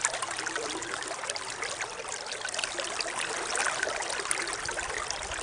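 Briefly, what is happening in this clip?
Steady flow and trickle of a shallow river's current.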